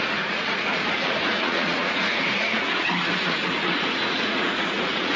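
A steam-hauled train passing close by, a steady rush and clatter of wheels on the rails, loudest in the middle and beginning to die away near the end.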